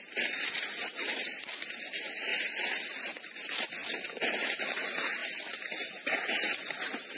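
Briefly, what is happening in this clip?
Footsteps crunching through dry leaf litter and brushing through undergrowth, in irregular steps.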